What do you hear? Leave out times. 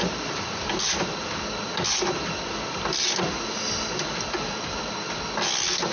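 Hand ratchet backing out a threadlocked Torx 50 seat-belt anchor bolt in short strokes.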